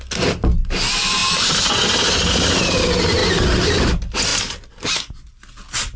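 Power tool running in one long burst of about three seconds, then stopped and given a few short bursts.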